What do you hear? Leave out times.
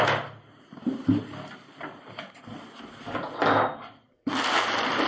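Cardboard parcel being opened: a run of irregular knocks, scrapes and rustles.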